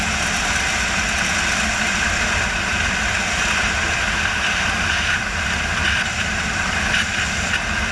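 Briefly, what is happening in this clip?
Airflow rushing over the camera's microphone during a wingsuit flight, a loud steady roar of wind.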